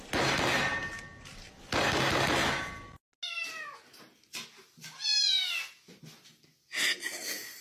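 A loud rustling scuffle for about three seconds, then a cat meowing several times, each meow sliding down in pitch, with a short noisy burst near the end.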